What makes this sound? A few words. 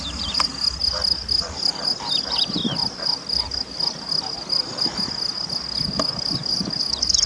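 cricket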